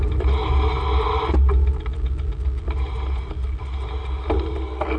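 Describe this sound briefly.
Street traffic and road noise heard while cycling through a city: a steady low rumble with car engines and tyres, and scattered sharp clicks and knocks.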